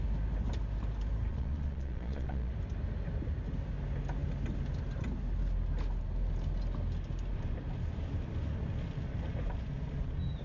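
Lorry's diesel engine running with a steady low rumble, with scattered light clicks over it.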